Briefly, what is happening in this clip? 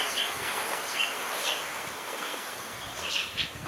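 Small birds chirping again and again in short calls over steady outdoor background hiss.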